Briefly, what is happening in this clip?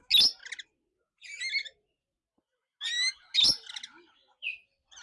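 Lorikeets giving a string of short, shrill squawks and chirps, some gliding up or down in pitch, with brief gaps between them.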